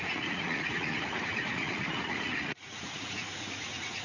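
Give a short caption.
Railway ballast cleaning machine running: a loud, steady mechanical din with a high-pitched squeal as its excavating chain and conveyors work.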